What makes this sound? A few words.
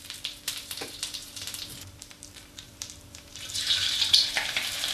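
deep frying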